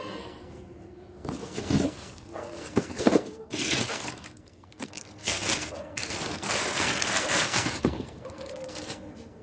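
Plastic bags rustling and crinkling in irregular bursts, the longest a couple of seconds past the middle, with a few light knocks of shoes set down on concrete.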